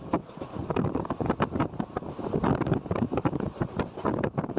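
Wind buffeting the microphone in irregular gusts over the rushing running noise of a moving Mumbai suburban local train.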